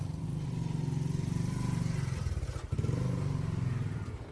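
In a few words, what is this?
motorcycle engine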